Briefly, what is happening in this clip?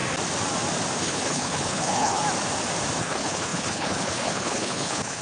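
Steady rushing of a fast, shallow river running over rocks and small cascades.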